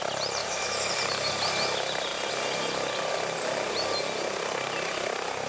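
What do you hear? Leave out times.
MD Explorer helicopter with no tail rotor hovering close to the ground.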